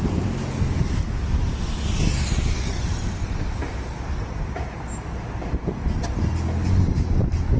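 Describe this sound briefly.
Street traffic noise.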